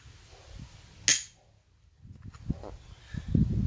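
Double-sided neodymium fishing magnet snapping against a steel claw hammer: two sharp metal clacks, about a second in and again near the end, with low handling rumble in between as the magnet is worked along the hammer.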